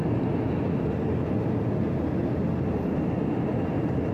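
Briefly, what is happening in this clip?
Steady cabin noise inside an Airbus A321 airliner in flight: the rush of air and the engines' drone as one even noise, with a faint steady whine above it.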